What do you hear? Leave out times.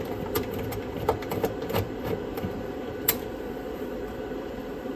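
Light, irregular clicks and taps of a screwdriver and screws on the sheet-metal chassis and shield plate of an opened cassette deck.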